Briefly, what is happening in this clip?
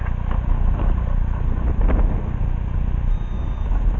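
Steady low engine rumble with a low hum, with a single sharp click late on.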